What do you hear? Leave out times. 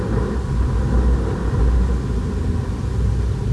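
Renault Clio RS 200 EDC's turbocharged 1.6-litre four-cylinder heard from inside the cabin at track speed, under a heavy rumble of road and tyre noise. The engine note rises and falls a little through the corners.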